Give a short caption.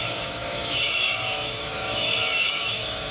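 DeWalt bench grinder running steadily while a cobalt high-speed steel lathe bit is ground to a 60-degree threading-tool point on its wheel.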